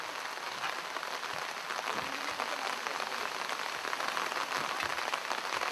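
Steady rain falling, a dense patter of fine drops.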